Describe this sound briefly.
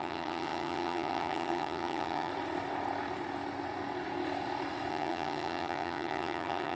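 Helicopters in flight.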